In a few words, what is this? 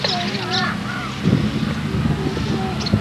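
ATV engine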